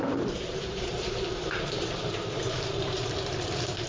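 Steady rushing hiss of gas burners under the kazans, with a brief voice sound at the very start.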